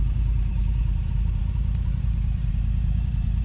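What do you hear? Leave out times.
2013 Yamaha R1's crossplane inline-four engine idling steadily through a GYTR exhaust, with a low, even exhaust note.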